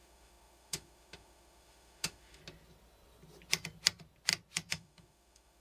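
Sharp mechanical clicks from the carriage of a 1950s Royal HH typewriter as a small lever by the right-hand platen knob is worked by hand. There are single clicks about a second in and just after two seconds, then a quicker run of clicks between about three and a half and five seconds in.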